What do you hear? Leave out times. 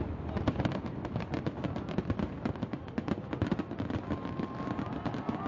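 Fireworks display: a dense, rapid crackle of pops and bangs.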